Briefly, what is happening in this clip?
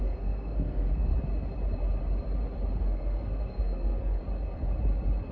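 Two V/Line N class diesel-electric locomotives running as they move slowly forward: a steady, heavy engine rumble with a faint steady whine above it.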